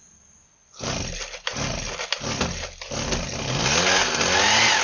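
Husqvarna 122HD60 hedge trimmer's small two-stroke engine being pull-started: about a second in, the engine sputters in uneven bursts as the starter rope is pulled, then catches and runs, revving up and down.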